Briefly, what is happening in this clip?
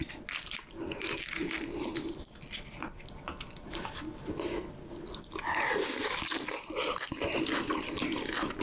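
Close-miked eating of pork-rib kimchi stew with rice: wet chewing and mouth smacks with many small clicks, steady throughout.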